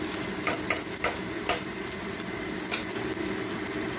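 Sliced onions sizzling steadily as they fry in hot oil in a pressure cooker pot, browning. A spatula stirs them, knocking and scraping against the pot several times.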